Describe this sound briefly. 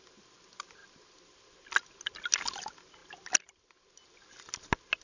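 Underwater water noise, gurgling and bubbling, with scattered clicks and knocks.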